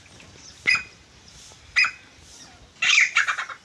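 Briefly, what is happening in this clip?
Grey francolin (desi titar) calling.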